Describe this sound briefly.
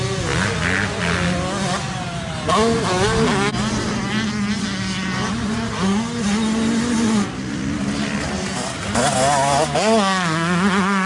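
Yamaha motocross bike engines revving on a dirt track, the pitch climbing and falling with throttle and gear changes.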